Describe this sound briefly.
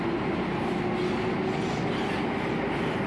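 MTR M-Train electric multiple unit running, heard from inside the carriage: a steady rumble of wheels on rail with the traction-motor whine.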